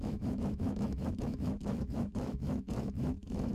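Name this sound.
microphone scratching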